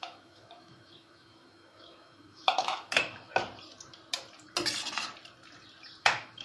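Metal ladle stirring a watery tomato pea stew in a stainless steel pot, clinking and knocking against the pot's side several times from about two and a half seconds in, with the slosh of the liquid between.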